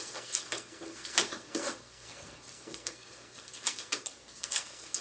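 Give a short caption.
Irregular clicks, crackles and rustles of backboard straps and head-immobilizer fasteners being handled and pressed into place while a patient's head is secured to a spine board.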